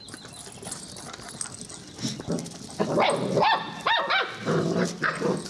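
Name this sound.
puppy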